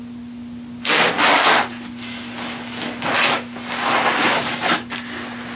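Irregular bursts of rough scraping and rustling, the loudest about a second in, over a steady low hum.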